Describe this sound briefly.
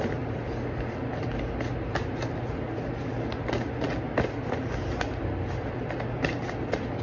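A tarot deck being shuffled by hand: a steady run of small card clicks and taps over a low, steady hum.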